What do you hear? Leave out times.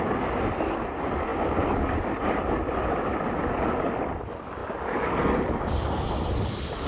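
Wind rushing over the microphone and skis scraping across packed snow while skiing downhill: a steady, loud rush of noise.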